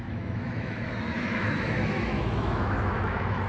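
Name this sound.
vehicle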